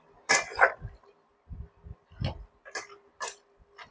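Metal spoon stirring marinated chicken pieces in a stainless steel bowl, working in the seasonings and caramel sauce. It gives a few separate clinks and scrapes against the bowl, the loudest about half a second in.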